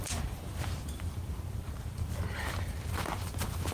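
A few short, sharp knocks, the clearest about a third of a second in and another about three seconds in, over a faint, steady low rumble.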